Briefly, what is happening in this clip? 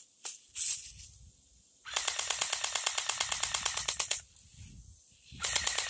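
Electric airsoft Uzi firing on full auto.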